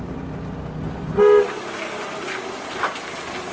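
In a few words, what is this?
car horn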